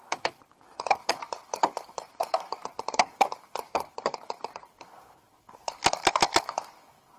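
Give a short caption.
Paintball markers firing.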